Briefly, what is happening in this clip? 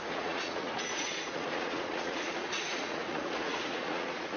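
Freight train's covered hopper cars rolling across a steel girder bridge, wheels clacking over the rail joints.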